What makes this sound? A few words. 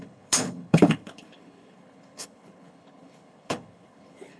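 hammer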